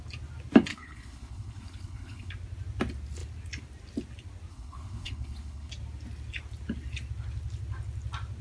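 Close-up chewing and wet mouth sounds of a person eating rice and chagempomba, with fingers squishing food in a bowl. It is scattered with small clicks and smacks, the loudest a sharp click about half a second in, over a steady low hum.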